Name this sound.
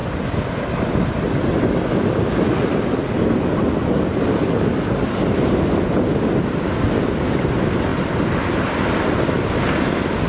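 ocean waves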